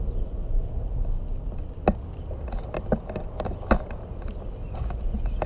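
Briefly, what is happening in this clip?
Bicycle rolling along a paved street: a steady low rumble of tyres and wind, with scattered sharp clicks and rattles, a few clear ones spread through the ride.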